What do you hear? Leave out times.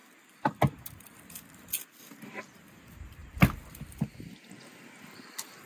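A few knocks and thuds on a wooden table as a raw lamb carcass and its tray are set down.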